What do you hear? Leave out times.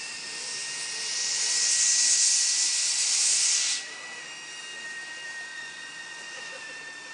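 R class Hudson steam locomotive standing in steam: a steady high whistling tone runs under hissing steam.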